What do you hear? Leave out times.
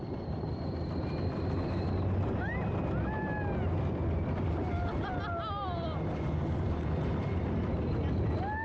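Wind rushing over an open-top Test Track ride vehicle running at speed on the outdoor track, a steady loud rush with rumble underneath. Riders give a few brief whoops over it.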